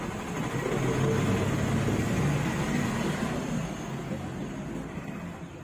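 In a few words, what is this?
vehicle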